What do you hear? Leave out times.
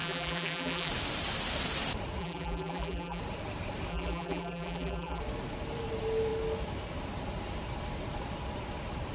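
Forest ambience of steady insect chirring.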